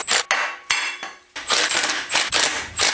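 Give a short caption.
Cordless impact driver hammering on rusty water pump and pulley bolts in a string of short bursts.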